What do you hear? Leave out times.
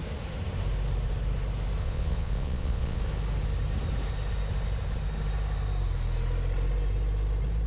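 Diesel engine of a Cat Challenger MT865 track tractor pulling a J&M grain cart, running steadily and changing speed a few times.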